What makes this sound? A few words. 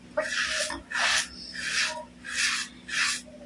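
razor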